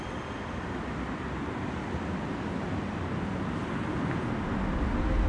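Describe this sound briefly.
City street traffic.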